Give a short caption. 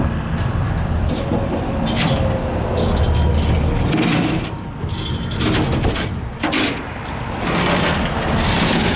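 Rollback tow truck's engine running steadily under load while its winch drags a car up the bed.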